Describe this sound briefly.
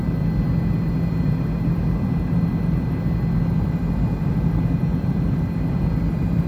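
Helicopter in flight heard from inside the cabin: a loud, steady engine and rotor drone with thin, steady high-pitched whine tones above it.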